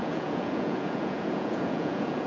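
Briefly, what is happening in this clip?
Steady rumbling noise of a train running, even in level throughout, with a few faint clicks.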